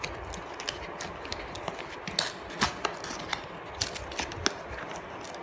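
Cardboard box handled and its flap worked open by hand: irregular rustling and scraping with scattered sharp clicks and taps, the loudest two about two and a half to three seconds in.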